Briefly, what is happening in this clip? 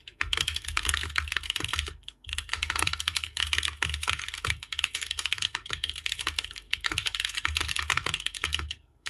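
Fast continuous typing on a tenkeyless mechanical keyboard fitted with stock Durock Sunflower POM linear switches.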